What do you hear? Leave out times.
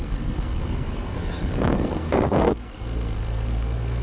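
Wind buffeting the microphone of a chest-mounted action camera on a mountain bike riding along a road. It makes a loud, dense low rumble.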